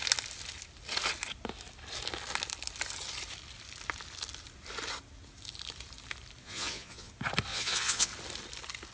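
Hand squishing and kneading foam-bead slime (floam), the beads crackling and crunching in irregular bursts.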